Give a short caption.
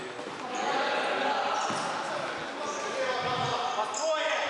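Futsal match play in an echoing sports hall: players shouting and calling to each other, with the ball being kicked and bouncing on the wooden floor.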